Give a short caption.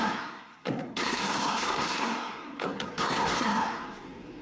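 Pneumatic air hammer running in bursts.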